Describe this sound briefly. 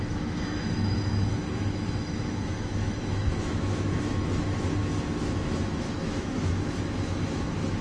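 Steady drone of a running corn flakes production line, its hot-air roaster's fans and motors going, with a few faint steady tones.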